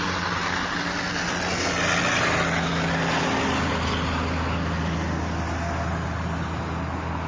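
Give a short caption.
Road traffic passing close on a wet road.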